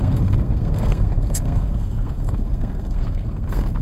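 Steady low rumble of a car's engine and tyres heard from inside the cabin as the car rolls slowly over cobblestones, with one light click about one and a half seconds in.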